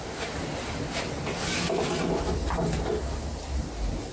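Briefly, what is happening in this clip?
A long, thin wooden rolling pin rubbing and knocking on a wooden pastry board as a sheet of börek dough is rolled out by hand.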